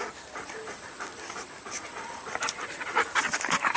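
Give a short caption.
A dog panting close up, in uneven breaths.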